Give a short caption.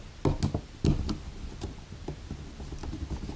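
Scattered light clicks and knocks of a wire being hooked onto a wall thermostat's terminal screw and tightened with a slotted screwdriver.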